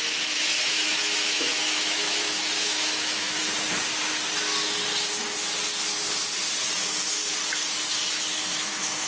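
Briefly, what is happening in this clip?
Water flash-boiling on a hot teppanyaki griddle around king prawns, a loud steady hissing sizzle that eases into frying.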